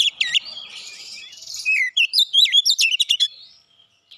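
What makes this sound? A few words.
magpie-robin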